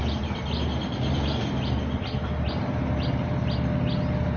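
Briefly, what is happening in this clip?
Low steady rumble of a passenger train pulling out of the station.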